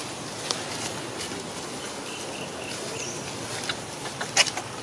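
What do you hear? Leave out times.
Baby monkey giving short, high-pitched squeaks.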